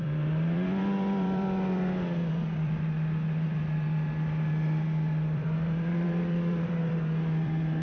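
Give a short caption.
Arctic Cat 570cc two-stroke snowmobile engine running under throttle at a steady pitch.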